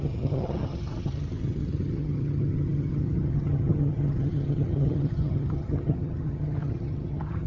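Steady engine hum from site machinery or a vehicle, with wind buffeting the microphone and a few soft knocks.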